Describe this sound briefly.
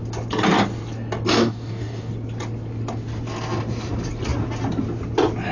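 Eating at a table: scattered clicks and knocks of spoons and chopsticks against bowls and plates.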